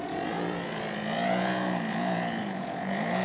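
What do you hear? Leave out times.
Large radio-controlled aerobatic model airplane's engine and propeller running through a flying display. The pitch swells and sags with the throttle.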